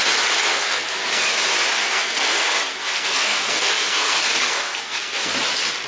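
Crumpled brown kraft packing paper rustling and crinkling as it is pulled by hand out of a wooden shipping crate, a continuous dense crackle that eases off near the end.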